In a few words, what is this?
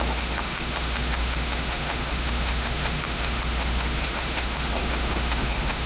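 watch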